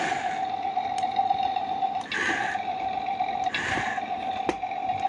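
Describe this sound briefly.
Toy remote-control excavator's small electric motors whirring in short bursts as the boom and bucket move, over a steady high hum.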